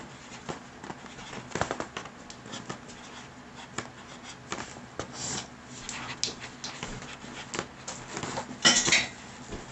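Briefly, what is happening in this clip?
Permanent marker scratching across a foil balloon as a message is written on it, in many short, quick strokes.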